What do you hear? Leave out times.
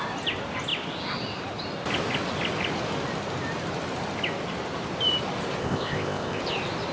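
Small songbirds chirping and singing in short, scattered high calls over a steady rush of wind through foliage.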